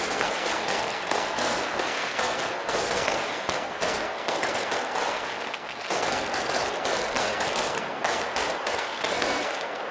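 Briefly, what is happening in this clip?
Aerial fireworks going off in rapid volleys of bangs and crackle.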